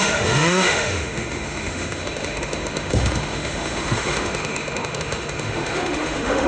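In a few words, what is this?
chainsaw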